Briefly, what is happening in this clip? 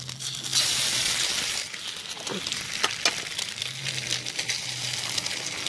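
Two eggs frying in hot oil in a skillet, sizzling steadily.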